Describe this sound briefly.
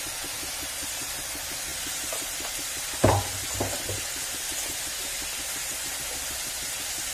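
Bitter gourd slices frying in a black iron kadai: a steady, soft sizzle.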